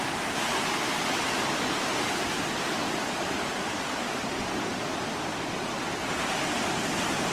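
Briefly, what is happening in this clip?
Ocean surf breaking, a steady, even rush of water with no single wave or bird call standing out.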